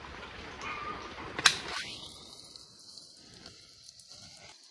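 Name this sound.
pruning shears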